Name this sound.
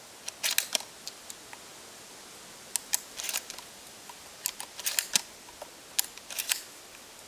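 shotgun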